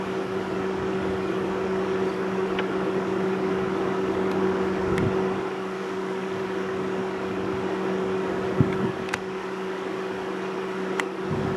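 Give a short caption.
A steady mechanical hum with a low, even tone, over a light hiss, with a few faint clicks.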